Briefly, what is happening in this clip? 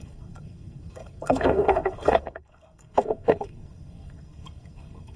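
Water slapping against the hull of a small outrigger boat (banka) over a steady low wash, with a few louder splashy bursts at irregular intervals.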